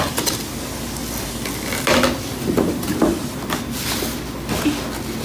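Scattered soft taps, clicks and rustles of cardboard jigsaw puzzle pieces being handled, laid down and pressed into place on a carpet, about five or six short knocks spread over a few seconds.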